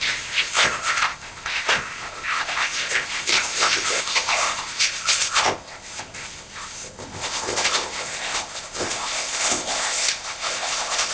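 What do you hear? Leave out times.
Latex modelling balloons squeaking and rubbing against each other and the hands as they are twisted.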